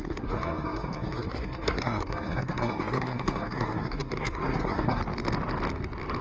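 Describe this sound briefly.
Steady wind rush and buffeting on the microphone of a camera riding on a moving bicycle, with the bike's tyres running on the paved trail underneath.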